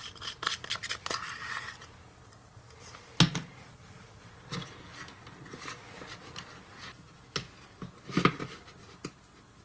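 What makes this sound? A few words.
spatula scraping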